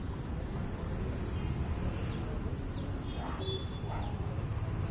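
Outdoor ambience: a steady low rumble with a few brief, high, falling bird chirps scattered through the middle.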